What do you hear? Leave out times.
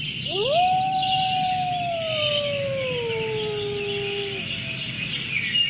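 Woodland ambience of birds chirping and calling over a soft steady hiss.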